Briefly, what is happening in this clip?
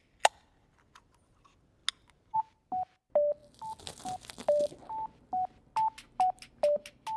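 A few sharp clicks.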